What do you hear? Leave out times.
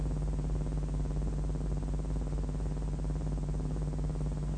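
Steady low hum with faint hiss, unchanging, and nothing else heard.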